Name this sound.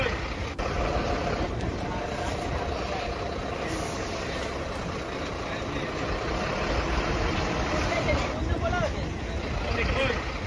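outdoor ambience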